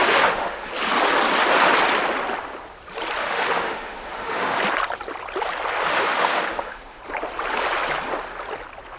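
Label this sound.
water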